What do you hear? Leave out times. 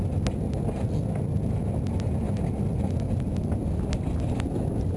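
Steady rumble of a narrow-gauge train's open wagon rolling along the track, heard from on board, with a few sharp clicks scattered through.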